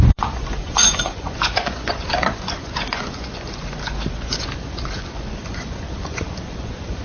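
A dog crunching and chewing food, with sharp clicks and crunches that are loudest just after the start and thin to faint chewing later. Before that, a brief low thudding stops suddenly under half a second in.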